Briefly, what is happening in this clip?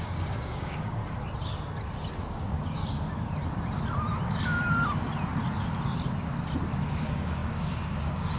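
Six-week-old puppies whimpering and yipping.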